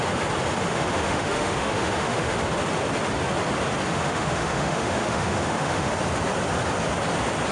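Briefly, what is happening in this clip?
Steady rushing of river water, a broad even noise.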